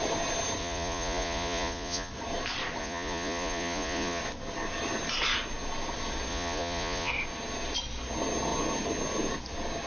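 Coal forge's blower running steadily, air rushing through the freshly lit fire as a steady whoosh with a faint hum. A few faint knocks come through over it.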